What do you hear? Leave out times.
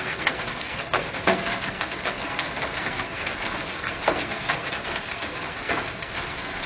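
Rain on a tin roof: a steady hiss of rain with many sharp, irregular drop hits on the metal. A bird coos in the background.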